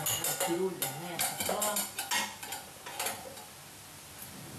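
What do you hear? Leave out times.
Dishes, metal pots and cutlery clattering and clinking in irregular bursts as they are handled and set down.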